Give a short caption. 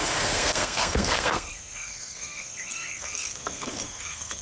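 A man sliding down a rough rainforest tree trunk: a rough scraping, rustling noise of body against bark.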